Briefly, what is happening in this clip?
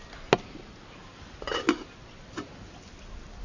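Aluminium cooking pot and its metal lid clinking as the lid is handled and set on: a few sharp single clinks and a short clatter.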